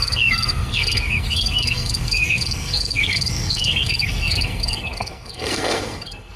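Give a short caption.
Small garden birds singing: many short rising and falling chirps over a steady, pulsing high trill, with a low rumble underneath.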